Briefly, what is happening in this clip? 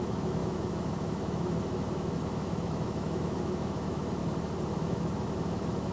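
Truck engine idling steadily, a constant low hum heard from inside the cab.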